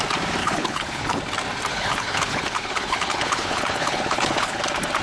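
Horse's hooves clip-clopping on an asphalt road as it pulls a carriage, a quick, even rhythm of sharp hoofbeats, about four or five a second.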